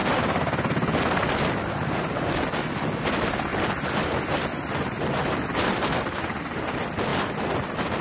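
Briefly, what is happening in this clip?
MH-60S Seahawk helicopter's main and tail rotors and twin turboshaft engines running loud on a ship's flight deck.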